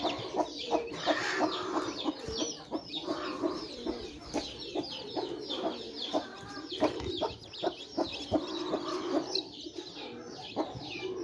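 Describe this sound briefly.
Newly hatched chicks peeping constantly, many short high chirps overlapping, over the low clucking of the broody hen brooding them.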